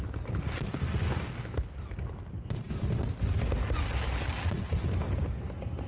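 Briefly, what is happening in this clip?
Aerial fireworks display: shells bursting one after another in a continuous series of booms and pops, with several denser barrages of rapid crackling.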